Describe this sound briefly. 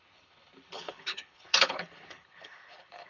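Sheet-steel parts clicking and knocking together as a steel grille piece is handled and fitted into a barbecue body.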